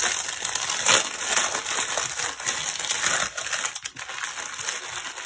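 Plastic packaging crinkling and crackling as it is handled and opened by hand.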